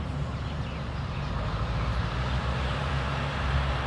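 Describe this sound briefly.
JCB backhoe loader's diesel engine running steadily as the machine moves, a low engine hum.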